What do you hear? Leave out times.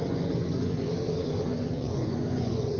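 Open-wheel dirt-track race cars running their engines around the track, the engine note rising and falling.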